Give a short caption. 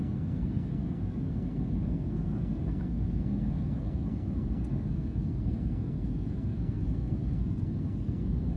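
Steady cabin noise inside an Airbus A320-family jetliner in flight: the even, low rumble of the jet engines and the airflow over the fuselage, heard from a window seat.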